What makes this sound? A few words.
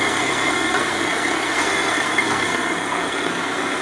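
crane engine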